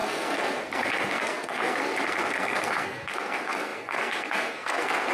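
A large group of scouts clapping together: a dense, steady applause of many hands.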